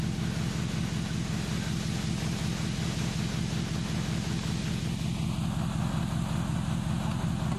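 A vehicle engine running steadily at idle, a low, even hum with a fast pulse.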